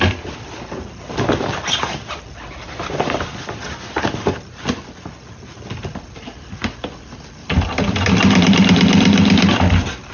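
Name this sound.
sewing machine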